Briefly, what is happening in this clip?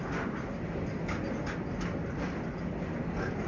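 Freight train of covered goods wagons running past close by: loud, steady noise of steel wheels on the rails, with a constant clatter of sharp clicks and knocks from the wheels and bogies.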